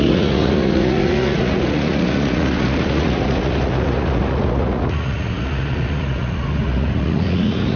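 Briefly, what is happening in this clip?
Diesel pickup truck engines revving in uneven up-and-down surges.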